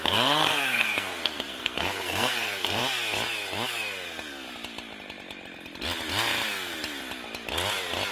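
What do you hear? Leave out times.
Two-stroke chainsaw revving up and down over and over as it cuts branches.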